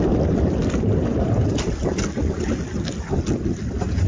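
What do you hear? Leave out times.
Wind buffeting the microphone over choppy water, with the water lapping and scattered small splashes or ticks.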